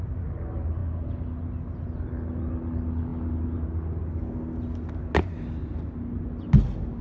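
Steady low outdoor hum with a held tone, like distant traffic or machinery, and three sharp knocks in the last few seconds, the second the loudest: a basketball bouncing on the concrete court.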